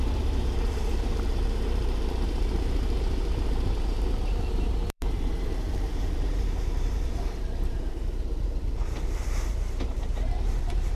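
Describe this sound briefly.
Harley-Davidson Ultra Limited's V-twin engine running steadily while riding along a road, a continuous deep rumble.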